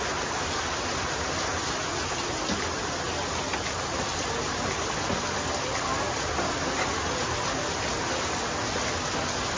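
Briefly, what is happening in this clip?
Steady, even hiss.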